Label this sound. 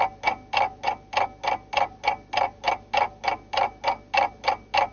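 ticking clock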